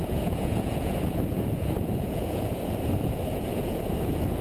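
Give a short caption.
Steady wind rush on a motorcycle-mounted camera's microphone while riding at road speed, with the motorcycle's engine running underneath.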